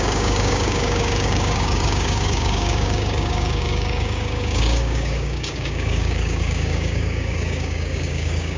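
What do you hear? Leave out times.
Farm tractor's diesel engine running steadily as it pulls a tine cultivator through the soil.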